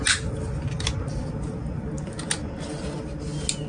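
Steel pliers clicking against the pins of an old pocket knife as they are worked to pull the pins out: four sharp metal clicks, the first about a quarter second in and the loudest.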